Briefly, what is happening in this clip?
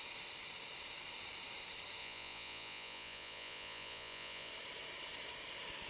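Air-acetylene torch (straight acetylene, no oxygen) burning steadily against a steel round bar: a continuous high-pitched hiss.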